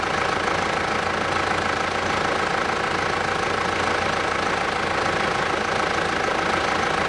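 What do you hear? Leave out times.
Mitsubishi Pajero's 3.2-litre four-cylinder turbodiesel idling steadily.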